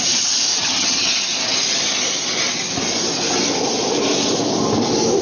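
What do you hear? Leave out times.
Narrow-gauge steam locomotive passing close, its steam hissing.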